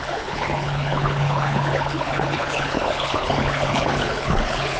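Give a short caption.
Small rocky forest stream trickling under a log footbridge, with scattered taps and knocks of boots and trekking poles on the logs. A faint low hum runs underneath.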